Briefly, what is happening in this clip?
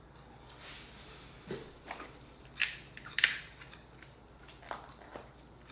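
Cooked Dungeness crab shell being cracked and pulled apart by hand.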